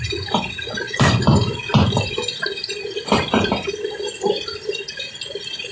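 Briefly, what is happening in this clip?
Water dripping and trickling into a concrete fish pond.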